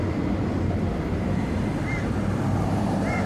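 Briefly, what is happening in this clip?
Steady low outdoor rumble with a noisy, wind-like haze and no distinct events.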